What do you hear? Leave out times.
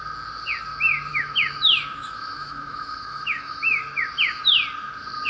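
Green-winged saltator (trinca-ferro) singing.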